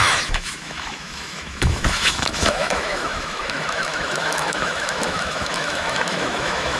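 Baitcasting reel on a lure retrieve: a few sharp clicks about one and a half seconds in, then a steady faint whirring as the line is wound in.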